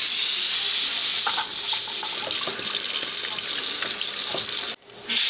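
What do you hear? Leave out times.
Kitchen tap running onto a pressure cooker lid in the sink, water splashing over it to cool the pot and bring its pressure down, with a few light knocks of the pot in the basin.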